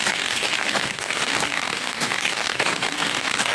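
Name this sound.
rain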